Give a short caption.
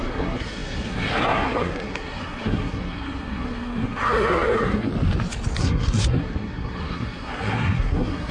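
Mountain bike riding fast down a rough dirt trail: tyres rolling over mud, stones and roots, with the frame and parts rattling and knocking. Wind rushes over the camera's microphone.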